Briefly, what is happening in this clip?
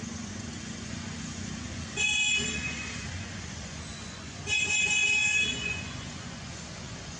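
Vehicle horns tooting in six short blasts.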